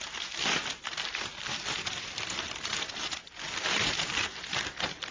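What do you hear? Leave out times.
Plastic shrink wrap on a DVD case being torn open with the help of a pencil and crinkled off. Scattered crackles and taps come first.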